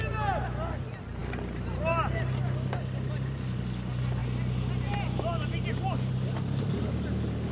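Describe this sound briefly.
Distant shouts and calls of youth footballers on the pitch over a steady low rumble.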